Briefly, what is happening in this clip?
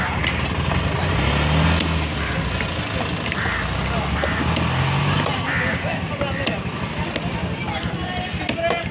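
Cleaver chopping through a large fish on a wooden log block.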